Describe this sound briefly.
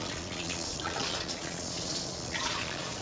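Kitchen tap running into a stainless-steel sink, the water splashing over dishes being rinsed by hand.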